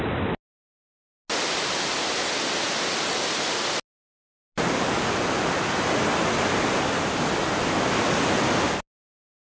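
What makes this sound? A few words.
waterfall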